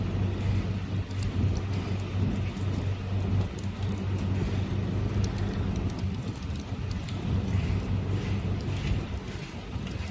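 Storm wind and rain noise, a steady rushing hiss with scattered small ticks, over a steady low hum that fades near the end.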